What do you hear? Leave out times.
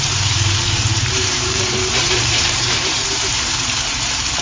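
Onions, green chillies and a wet ground masala paste sizzling in oil in a nonstick pan, stirred with a wooden spatula.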